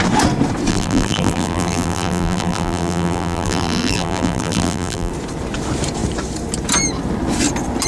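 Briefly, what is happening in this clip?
Handling noises inside a parked light aircraft's cabin, engine off: scattered clicks, knocks and rustling as cockpit fittings such as the sun visor and door are touched, over a steady low hum.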